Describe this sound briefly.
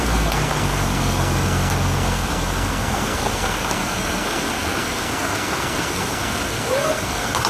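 A large batch of breaded chicken deep-frying in a wide steel tray of oil, sizzling steadily, with a metal spatula clinking against the pan a few times as the pieces are turned.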